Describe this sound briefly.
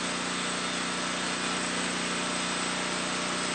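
The engine of a Wood-Mizer LT15GO portable sawmill running steadily.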